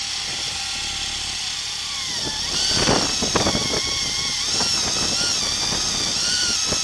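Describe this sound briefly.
Handheld electric drill running as it bores through the seat's metal runner to widen a mounting hole to 8 mm.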